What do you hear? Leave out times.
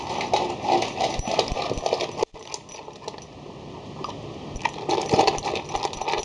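Labrador puppy gulping dry kibble from a stainless steel bowl: rapid, irregular clattering and rattling of kibble and muzzle against the metal, with a couple of short lulls.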